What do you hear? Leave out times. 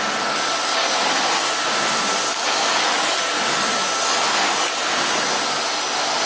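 Hoover Silent Energy bagged cylinder vacuum cleaner running on its turbo setting while the floor nozzle is pushed back and forth over carpet, the sound swelling and dipping with the strokes.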